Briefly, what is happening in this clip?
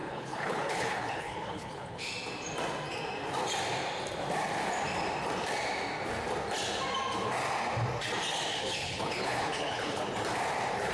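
Squash rally: the ball struck by rackets and smacking off the court walls in sharp, irregular hits, with short shoe squeaks on the wooden floor. Spectators murmur underneath in an echoing hall.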